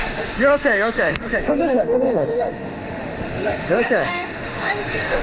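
River rapids rushing and splashing around an inflatable raft: a steady noisy wash of whitewater under loud, excited voices calling out. A single sharp click about a second in.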